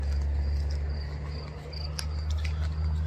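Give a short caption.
Crickets chirping in short high pulses over a steady low hum, with a few faint clicks.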